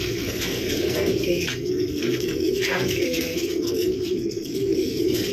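Many racing pigeons cooing at once in their loft cages, an unbroken, overlapping chorus of low coos.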